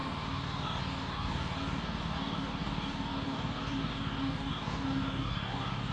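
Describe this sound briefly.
Bartell gas-engine walk-behind concrete surface-preparation machine running on a new concrete slab, raising dust.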